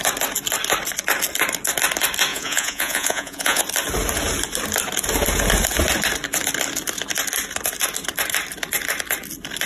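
A small parrot biting and tearing open the top of a paper-and-foil drink-mix packet: dense, rapid crinkling and sharp snipping clicks of the packet material as the strip comes away, with a dull low rumble from handling about halfway through.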